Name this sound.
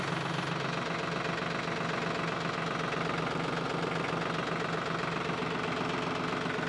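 tractor engine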